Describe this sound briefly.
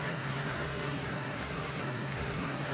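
Kubota compact tractor's diesel engine running steadily while its loader hydraulics drive the apple press.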